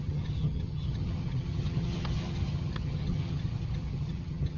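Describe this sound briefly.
Steady low rumble and hiss heard inside a car cabin as the car drives through heavy rain on waterlogged streets.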